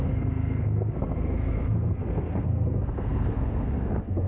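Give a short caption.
KTM two-cylinder motorcycle engine running on the road.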